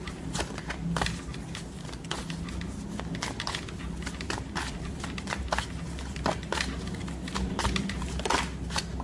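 Rider-Waite tarot cards being shuffled hand to hand: irregular soft flicks and clicks of cards sliding and tapping together, with a sharper snap about eight seconds in.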